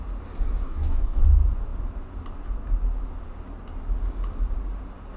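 Scattered light clicks of computer keyboard keys as code is typed and edited, a few keystrokes at a time, over a low steady rumble.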